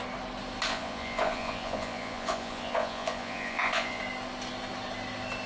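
Sharp hard-plastic clicks and taps as a yellow-fronted Amazon parrot works a clear acrylic foraging puzzle toy with its beak, knocking and sliding its pieces. About half a dozen separate clicks, the loudest two in quick succession a little past the middle.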